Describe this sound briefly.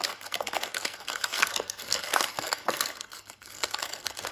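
Plastic toy packaging being handled and unwrapped.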